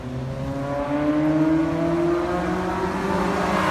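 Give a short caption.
Suzuki Zen hatchback with a modified full-system exhaust making two loud flyby passes. Each time the engine note climbs in pitch as the car accelerates toward the microphone, drops sharply as it goes past, and falls away as it recedes.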